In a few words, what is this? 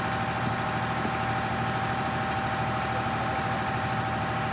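backhoe engine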